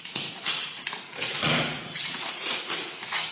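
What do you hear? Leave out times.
Clear plastic stretch wrap being pulled and torn off a cardboard carton, crinkling and crackling in quick irregular bursts.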